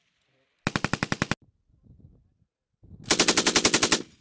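M240B 7.62 mm belt-fed machine gun firing two short bursts at about thirteen rounds a second: one of about ten rounds a second in, and one of about a dozen rounds near the end.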